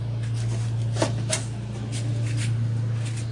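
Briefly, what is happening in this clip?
A few light clicks and ticks from hands handling the plastic reflector sheet on an LED TV backlight panel.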